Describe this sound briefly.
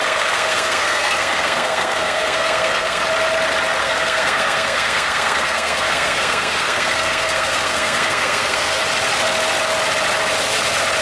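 Home-made wood chipper running steadily under load, its engine and spiked feed roller chewing through thin wooden slats. A constant whine runs over the engine noise.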